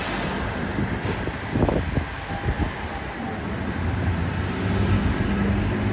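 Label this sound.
fire engine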